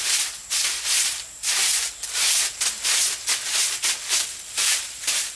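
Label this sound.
scraping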